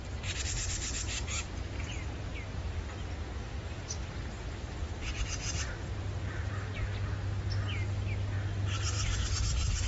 Soundscapes > Nature
Mill St bird trashing 11/04/2024
Bird in the neighborhood
birds, trashing, bird, nature, field-recording